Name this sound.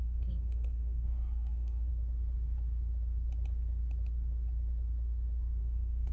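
computer mouse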